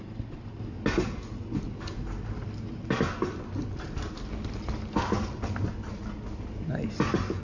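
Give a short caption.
Mountain-coaster cart running along its steel rail track.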